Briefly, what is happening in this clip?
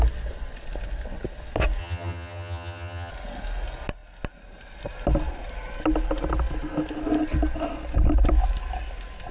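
Muffled underwater knocks, clunks and water movement picked up by a camera on a speargun while the spear shaft, line and speared fish are handled. Irregular small knocks over a low rumble.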